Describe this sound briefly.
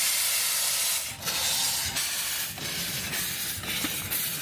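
Half-scale Tom Thumb replica steam locomotive hissing steam as it gets under way.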